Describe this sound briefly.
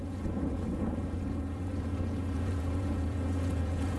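Motorboat engine running steadily at an even speed, heard from on board the boat, a constant low drone with no change in pitch.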